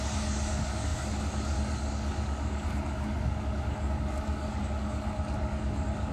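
Komatsu PC270 excavator's diesel engine running steadily.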